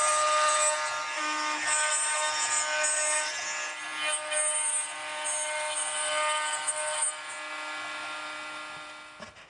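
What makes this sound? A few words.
CNC router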